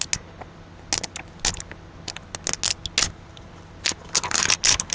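Small plastic blind-capsule toy (a My Little Pony Fash'ems capsule) being handled and its plastic wrapper peeled open: scattered clicks and crinkles that come thicker and louder in the last second or so.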